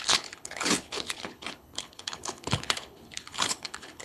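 A Pokémon card booster pack wrapper being torn open and crinkled by hand: irregular crackling and tearing that dies away near the end.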